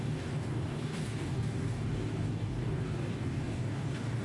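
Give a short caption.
Steady din of heavy street traffic: motorbike engines and a city bus running close by.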